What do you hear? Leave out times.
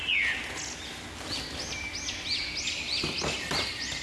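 Small birds chirping in short clusters of quick high notes, over a faint steady hum.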